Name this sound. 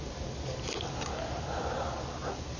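room tone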